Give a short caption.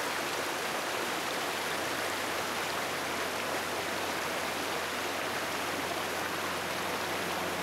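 Forest stream rushing steadily over rocks in small rapids.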